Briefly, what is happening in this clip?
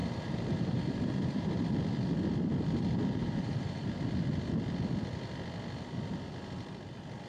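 Four Kuznetsov NK-86 turbofan engines of an Ilyushin Il-80 (Il-86VKP) rumbling as the jet climbs away.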